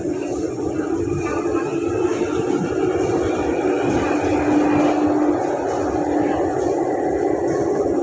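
Hong Kong MTR train running past the platform behind glass screen doors: a steady rumble with an electric hum, growing loudest about four and a half seconds in.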